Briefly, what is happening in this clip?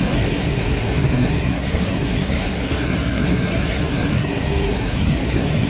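Steady low rumble of airflow and engine noise inside an Airbus A330's cockpit on final approach.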